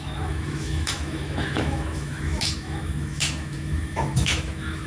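Knife cutting vegetables by hand: short, sharp clicks at an irregular pace of about one a second, over a low steady hum.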